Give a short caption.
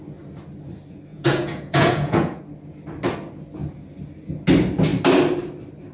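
A series of sharp knocks and bangs from a small top-loading washing machine as laundry is put into it and its lid is handled and shut.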